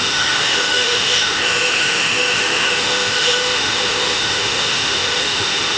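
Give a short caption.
Band saw running and cutting through a thick, curved piece of wood for an armchair frame: a steady machine hum with the hiss of the blade in the wood throughout.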